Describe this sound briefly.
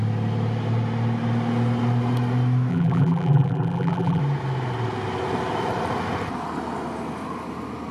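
Vehicle engines idling with a steady low hum.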